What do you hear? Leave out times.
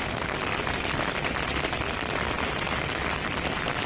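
Heavy rain falling steadily on a wet road and on vehicles, a dense, even hiss with no let-up.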